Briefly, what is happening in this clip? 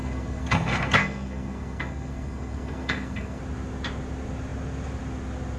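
Backhoe loader's diesel engine running steadily, its pitch shifting slightly with the hydraulic load as the backhoe digs and dumps soil. Several sharp knocks and clatters of the bucket and falling earth and stones.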